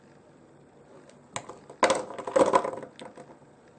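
Rough boulder opal pieces handled and swapped in the fingers, stones clicking and clattering against each other: one click about one and a half seconds in, then a quick flurry of knocks and clinks for about a second.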